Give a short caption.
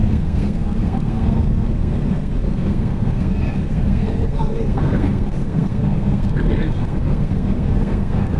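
Steady low rumble of a car driving along a street: engine and road noise heard from the moving car.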